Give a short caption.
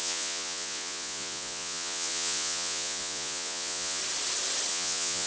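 Recorded wind sound played as masking noise for tinnitus therapy: a steady rushing hiss with gentle swells.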